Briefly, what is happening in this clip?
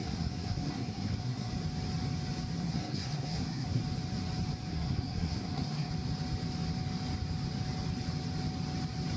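Ferrari F12berlinetta's V12 running at a steady high speed: a loud, unchanging drone mixed with a rush of noise, with no rise or fall in revs.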